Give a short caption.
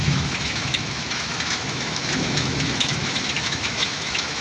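Rain falling steadily.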